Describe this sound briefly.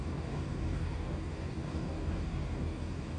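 Standing steam locomotive 56548 giving off a steady low hum and whir, the even running noise of an engine kept in steam at rest.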